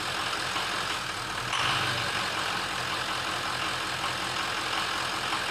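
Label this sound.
diesel engine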